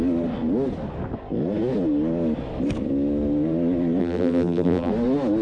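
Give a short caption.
Enduro dirt bike engine heard from the rider's position, revving up and easing off over and over as it is ridden along a rough trail, its pitch rising and falling with the throttle.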